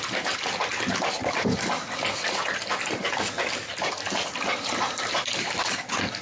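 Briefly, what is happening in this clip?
Alabai puppies eating wet food from metal bowls: continuous lapping, chewing and snuffling with many small wet smacks.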